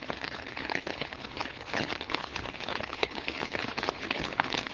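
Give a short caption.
Rain falling on a tent, heard from inside: a steady hiss thick with sharp individual drop strikes.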